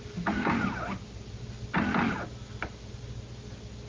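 Keurig Vue 700 single-serve coffee brewer making two short mechanical sounds, each under a second, and a faint click near three seconds in, just after Brew is pressed. It is a failed brew attempt: the machine does not go on to brew.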